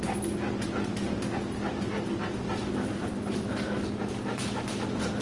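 Miniature Pinscher dog panting faintly in quick, uneven puffs.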